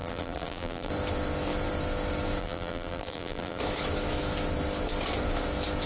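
A pause in speech filled by the low, steady hum and hiss of the broadcast, with a few faint clicks, the clearest about three seconds in.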